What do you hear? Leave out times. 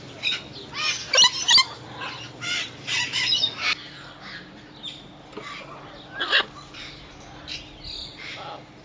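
Blue-and-gold macaw calling: a series of short squawks and chatter.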